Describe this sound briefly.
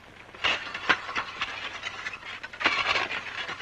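Several picks and shovels working rock and gravel: irregular clinks and knocks over a scraping, gritty noise.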